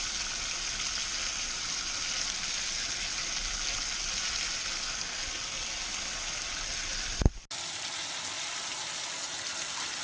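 Fresh cusk fillets frying in oil in a pan on a dual-fuel camp stove, a steady sizzle. Near the end comes a single sharp knock, then the sound cuts out for an instant and the sizzle resumes.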